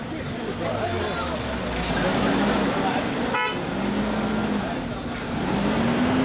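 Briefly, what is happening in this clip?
A vehicle horn held in two long, steady blasts.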